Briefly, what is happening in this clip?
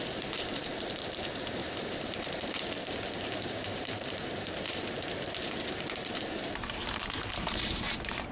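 Potatoes and Brussels sprouts sizzling and crackling in hot oil in a frying pan over a gas camp stove.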